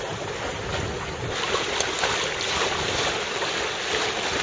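Wind buffeting the microphone over the wash of water along the hull of a small gaff cutter under sail, a steady hiss that brightens about one and a half seconds in.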